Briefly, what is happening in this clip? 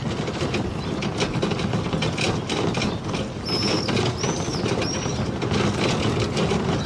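Irregular clicking and rattling from a hand truck carrying a wooden display board as it is wheeled over a dirt yard, busiest in the first two-thirds. Birds chirp briefly a few times.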